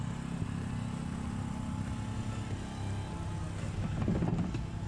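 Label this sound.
engine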